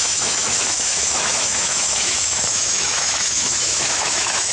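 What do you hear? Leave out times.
Outdoor ambience.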